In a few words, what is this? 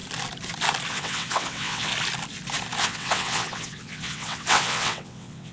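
crumbling concrete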